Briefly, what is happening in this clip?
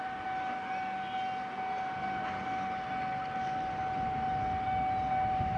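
Low, steady rumble of GE CC201 diesel-electric locomotives running, under a steady, unbroken high-pitched tone.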